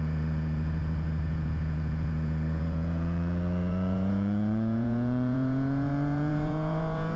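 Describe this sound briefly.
Triumph Street Triple 765 RS three-cylinder engine with a Yoshimura exhaust, first running at a steady pitch.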